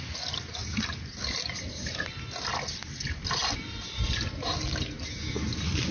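Hand-milking a cow: short swishing squirts of milk from the teats, irregular, about one a second, over a low rumble that builds in the second half.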